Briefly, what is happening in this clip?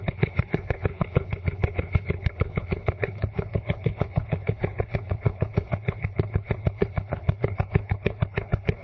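A motor running with a fast, even ticking over a steady low hum, heard underwater.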